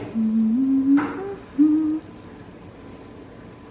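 A woman humming a few low notes that step upward in pitch, stopping a little after two seconds.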